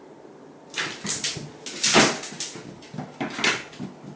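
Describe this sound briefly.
A house cat's paws thudding and scrabbling on the floor and against the wall as it pounces and leaps after a light dot.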